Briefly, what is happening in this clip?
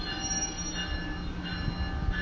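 New Jersey Transit passenger train rolling past along the platform, a steady heavy rumble of wheels and cars.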